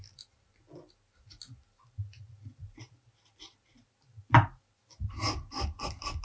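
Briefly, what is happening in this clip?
Hands working vegetable-tanned leather: scattered scrapes, rubs and light knocks against the work surface.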